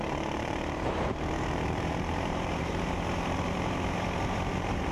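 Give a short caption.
Racing kart engine at full race speed, heard onboard. Its pitch rises and falls over and over as the kart brakes for corners and accelerates out of them.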